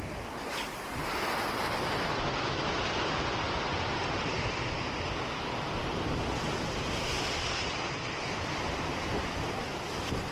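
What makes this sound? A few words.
ocean waves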